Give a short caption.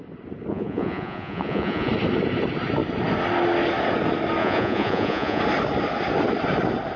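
Airbus A350 jet engines (Rolls-Royce Trent XWB turbofans) at takeoff thrust as the airliner rolls past on its takeoff run.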